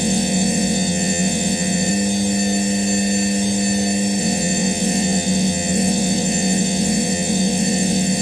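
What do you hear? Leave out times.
Indesit Innex washing machine running with a steady, unchanging electric hum.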